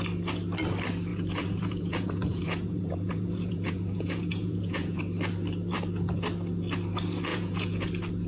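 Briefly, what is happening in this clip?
Close-up eating sounds: a crisp fried flatbread being bitten and crunched.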